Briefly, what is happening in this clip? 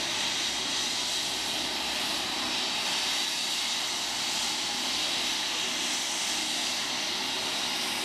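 Rescue helicopter's turbine engine and rotor running loud and steady, a high whine over a rushing noise that stays level throughout.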